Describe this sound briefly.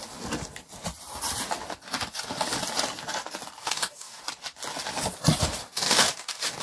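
Paper packing crinkling and rustling as a box is handled and opened.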